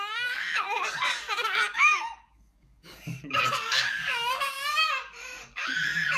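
A young child laughing hard in high-pitched, wavering peals, in three long bursts with short breaks for breath.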